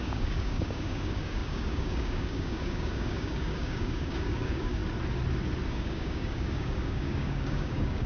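Steady low rumble of distant city traffic: outdoor street ambience with no single sound standing out.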